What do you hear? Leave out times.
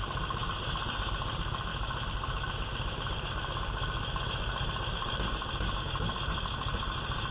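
1946 Indian Chief's V-twin flathead engine idling steadily.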